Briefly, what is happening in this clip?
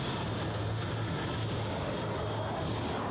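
Eurofighter Typhoon's twin EJ200 turbofans on afterburner, a loud, steady jet roar from the fighter turning hard overhead.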